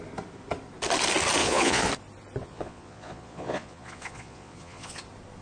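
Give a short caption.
Clear plastic bags crinkling and rustling as parts are handled in a cardboard box.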